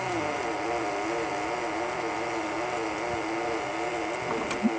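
Sony SL-100 Betamax deck's tape transport running in rewind: a steady motor hum whose pitch wavers up and down about twice a second, with a faint high whine. The rewind is slow and not normal, a fault the uploader puts down to bad leaking capacitors.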